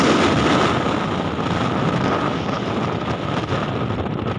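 Wind buffeting the microphone while riding in an open-sided passenger vehicle on the move, with the vehicle's running noise and road rumble underneath and a faint steady whine throughout.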